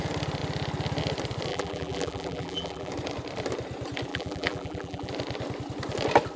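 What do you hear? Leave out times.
Small motorcycle engine running at low revs with a steady pulsing beat as the bike rolls over a dirt track, with scattered clicks and rattles.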